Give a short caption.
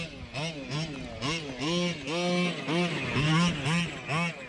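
Losi MTXL 1/5-scale monster truck's two-stroke petrol engine running.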